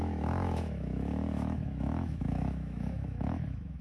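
Off-road motorcycle engine revving unevenly as the bike climbs over rocks, the pitch rising and falling with repeated throttle bursts, with some clatter over the stones.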